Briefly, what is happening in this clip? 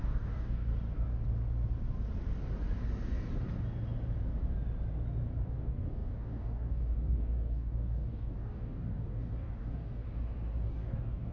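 Steady city traffic: a continuous low rumble of cars on the road.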